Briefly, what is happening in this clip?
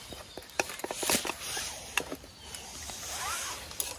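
Irregular clicks, knocks and rustling as plates, utensils and food packaging are handled during camp breakfast cooking.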